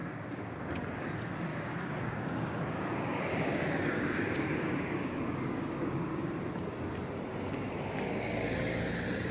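Street traffic: passing cars' engine and tyre noise, swelling up twice, about three and a half seconds in and again near the end, with some wind on the microphone.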